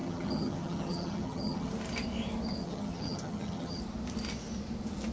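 Cat biting and chewing kernels off a corn cob, a few sharp crunches, over a cricket chirping steadily about twice a second and a steady low hum.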